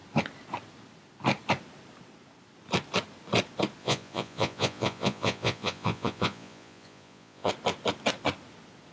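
Felting needle stabbing repeatedly through wool into a foam felting pad: crisp pokes, a few at first, then a long even run of about five a second, then a short burst near the end.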